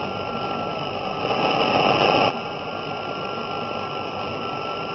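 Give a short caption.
Radio-channel static.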